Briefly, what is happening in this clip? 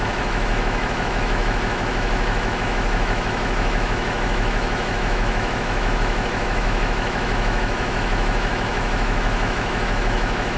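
Cummins DMF14HZ diesel engine of a KiHa 47 railcar idling steadily, with a slow, even throb.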